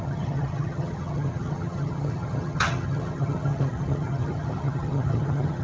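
Homemade magnet motor machine running with its flywheel and crank linkage turning: a steady low hum, with one sharp click about two and a half seconds in.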